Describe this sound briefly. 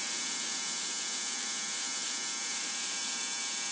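Electric tattoo machine buzzing steadily.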